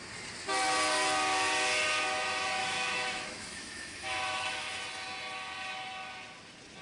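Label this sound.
freight train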